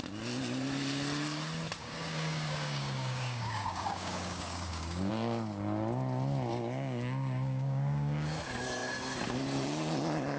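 Rally cars passing one after another at speed, engines revving hard and falling away through gear changes, with tyres skidding on the loose surface. The engine note cuts abruptly from one car to the next a few times.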